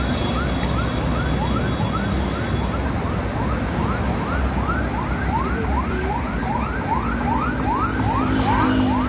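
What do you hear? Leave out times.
Escort vehicle's siren on a fast yelp.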